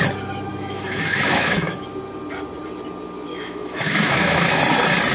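Old sewing machine stitching fabric in three runs: a short one at the start, another about one and a half seconds in, and a longer one from about four seconds in until just before the end.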